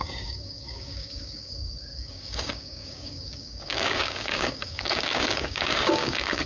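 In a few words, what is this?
handling noise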